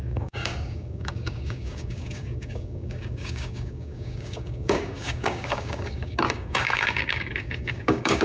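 Hands opening the air filter housing on a Kohler lawn mower engine and pulling out the filter: scattered plastic clicks and knocks, the loudest about four and a half and six and a half seconds in and a quick run of them near the end, over a low steady hum.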